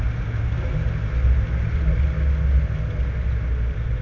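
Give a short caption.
Mk3 Toyota Supra's 1JZ-GTE VVT-i turbocharged straight-six and exhaust running steadily at cruise, a loud low drone with road noise.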